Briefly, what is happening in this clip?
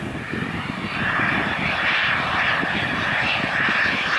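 A twin-engine business jet's rear-mounted turbofans at takeoff power, the roar fading as it climbs away.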